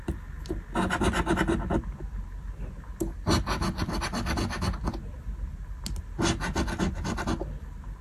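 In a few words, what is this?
scratch card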